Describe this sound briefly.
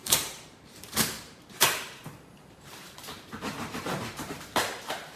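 A blade stabbing and slicing through packing tape into a cardboard box.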